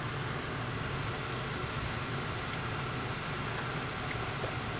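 Steady hum inside a parked car's cabin: the engine idling with the ventilation fan blowing, even and unchanging.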